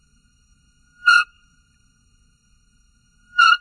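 Two identical short whistled calls, each rising then falling in pitch, about two and a half seconds apart, loud against an otherwise near-silent background.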